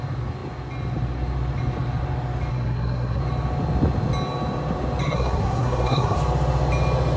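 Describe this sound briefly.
Metra commuter train pulling out.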